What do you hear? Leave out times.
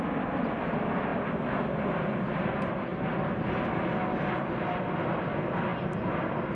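Boeing 747-8's four GEnx-2B turbofan engines at climb power, a loud steady jet rumble with a whine that falls slightly in pitch as the aircraft passes.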